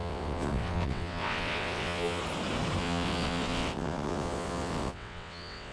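Wind buffeting the microphone over the rolling noise of a trial bike's tyres on concrete, with two sharp knocks about half a second in. The noise changes abruptly twice in the second half.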